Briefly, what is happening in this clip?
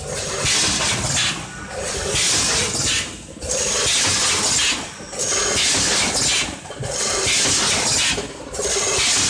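Vertical form-fill-seal packing machine with a multihead weigher running in its bag cycle, packing corn flakes.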